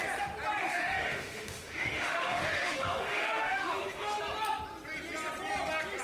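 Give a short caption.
Several voices shouting over one another in a large hall, supporters and cornermen calling out to the boxers during an amateur bout.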